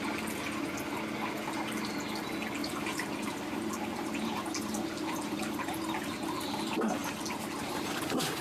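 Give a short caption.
Steady trickling and dripping of water from a backyard above-ground pool's circulation, over a faint low hum.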